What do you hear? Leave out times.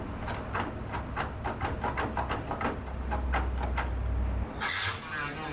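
Small cut-off tool's abrasive wheel cutting rusted sheet steel, running loud and steady with its pitch wavering as the wheel bites.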